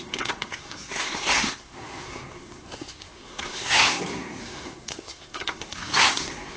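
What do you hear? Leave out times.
Pages of an old textbook being turned by hand.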